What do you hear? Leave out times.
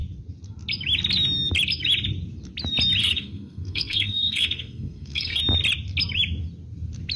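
Bar-winged prinia (prenjak) singing.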